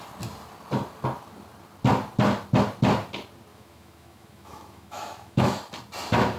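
Wooden knocks and bumps as a box bed's storage compartment and panels are handled: two lighter knocks, then four loud ones in quick succession, then two more with some scraping near the end.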